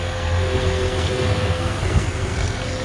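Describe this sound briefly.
Cat 246D skid steer's diesel engine running steadily.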